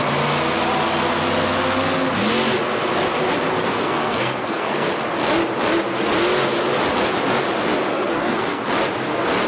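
A vehicle engine running loudly, its note shifting and revving about two seconds in, then continuing as a rough, surging engine noise.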